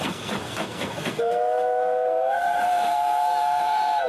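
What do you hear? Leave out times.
BR Standard Five 4-6-0 steam locomotive 73082 working hard with a passenger train: sharp, rhythmic exhaust beats.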